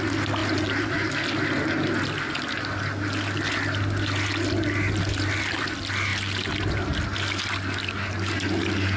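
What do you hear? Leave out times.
Ducks quacking on and off.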